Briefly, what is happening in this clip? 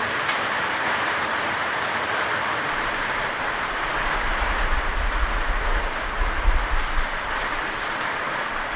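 Steady rain falling, a dense even hiss.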